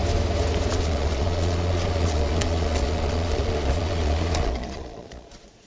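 Side-by-side utility vehicle's engine running steadily with a low rumble as it drives on a dirt track, fading out near the end.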